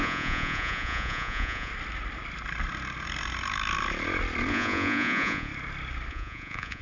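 Dirt bike engine revving up and easing off while riding, with the strongest rev about five seconds in before it drops back, over wind noise on the microphone.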